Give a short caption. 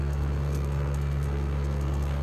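Kenworth W900 truck's diesel engine droning steadily at highway cruise, heard from inside the cab along with road noise.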